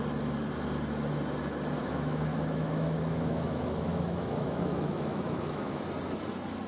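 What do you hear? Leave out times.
V/Line VLocity diesel multiple unit moving through the platform, its underfloor diesel engines running under load.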